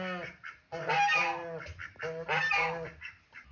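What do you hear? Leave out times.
Domestic geese honking in a run of repeated loud calls.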